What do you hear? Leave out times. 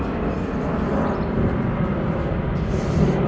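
Steady low rumbling noise that grows gradually louder, with no clear pitch or rhythm.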